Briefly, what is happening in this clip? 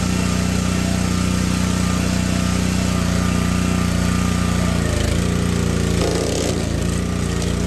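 Gravely 22-ton log splitter's small gas engine running steadily, its pitch dipping briefly several times as the hydraulic ram works under load, with a few sharp cracks as the ash rounds split.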